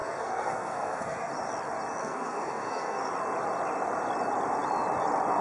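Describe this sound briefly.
Jet engines of a twin-engine airliner climbing away after takeoff: a steady rumbling roar that slowly fades.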